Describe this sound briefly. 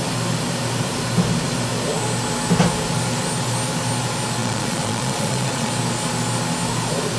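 Maxcut M1100 vertical machining centre running with a steady mechanical hum during a tool-probing cycle.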